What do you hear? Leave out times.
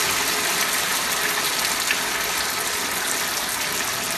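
A vermicelli-coated potato nest deep-frying in hot oil in a steel kadhai, freshly lowered in: a steady sizzle that slowly dies down, with a few light clicks.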